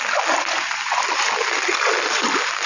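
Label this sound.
rain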